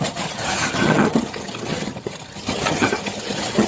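Clear plastic packaging film crinkling in irregular crackles as it is handled.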